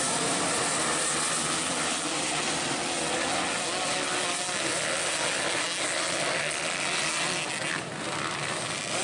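Several grasstrack racing dirt bikes' engines revving hard together, a loud continuous din.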